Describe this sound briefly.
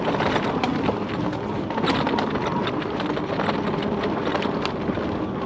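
E-bike rolling along a dirt trail.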